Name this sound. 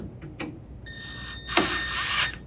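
cordless drill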